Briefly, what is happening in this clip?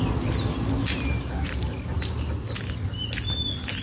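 Birds chirping.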